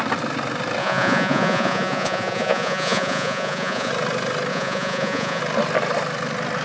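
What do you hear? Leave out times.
An off-road 4x4's engine running as it is driven slowly over rough ground.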